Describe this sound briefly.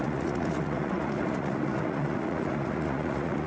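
Steady cabin noise of a Boeing 737-800 in flight, heard from inside the cabin: an even rumble and rush of its CFM56 turbofan engines and airflow, with no change in level.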